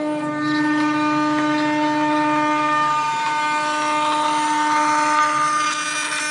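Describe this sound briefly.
Router spindle running with a steady whine as its bit mills a groove in composite sheet.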